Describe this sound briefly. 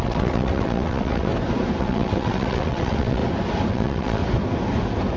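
Slam-door electric train running at speed, heard from an open carriage window: a steady noise of wheels on rail, with wind noise on the microphone.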